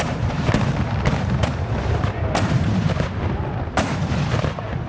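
Black-powder guns firing in a rapid, uneven string of sharp reports, about a dozen in five seconds, over a continuous low rumble of the firing.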